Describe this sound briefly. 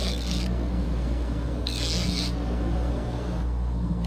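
Boat motor running steadily at trolling speed, with about six short spurts of high whirring as a spinning reel is cranked in.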